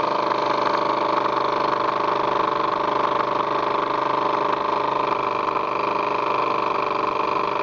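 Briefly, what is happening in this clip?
TVR1A twin-cylinder vertical model steam engine running steadily in a model steam launch, a continuous even mechanical sound that holds the same speed throughout.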